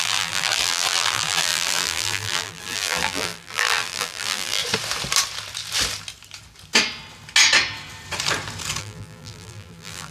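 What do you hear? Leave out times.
Crumpled paper and plastic packaging crinkling and crushing as it is stuffed by hand into a wood stove's firebox.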